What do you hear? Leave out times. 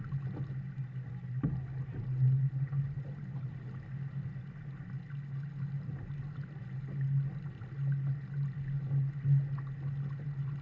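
Water rushing and splashing along the hull of a Viper sport boat under sail, mixed with wind on the deck-mounted camera. It surges and eases unevenly, with a few knocks of the chop against the hull.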